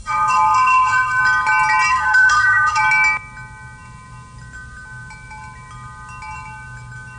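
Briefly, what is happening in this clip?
Chimes ringing.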